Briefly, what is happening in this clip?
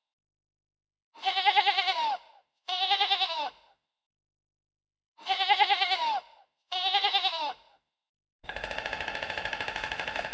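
Animal calls.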